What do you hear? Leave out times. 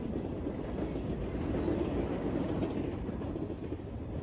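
Freight train cars rolling past close by.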